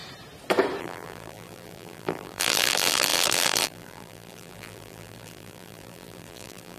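Pneumatic impact wrench hammering in a loud rattling burst of just over a second, loosening a fastener on the front wheel hub. A single metallic clank comes a couple of seconds earlier.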